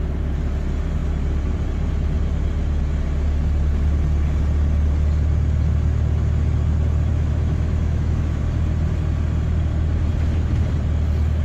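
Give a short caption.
Daimler-engined Wright StreetDeck double-decker bus under way, heard from the upper deck.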